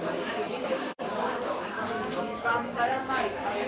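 Several people talking at once, overlapping chatter in a room, with a brief cut-out of all sound about a second in.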